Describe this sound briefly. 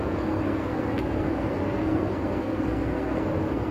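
Steady outdoor city background noise with a constant low machinery hum running underneath, and two faint ticks.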